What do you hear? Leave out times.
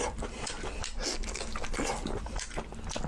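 Close-up eating sounds: biting and chewing braised pig's trotters, with irregular smacks and clicks as the meat and skin are torn off with the teeth.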